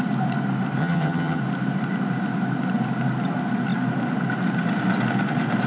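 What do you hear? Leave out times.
Steady low hum inside a great tit nest box.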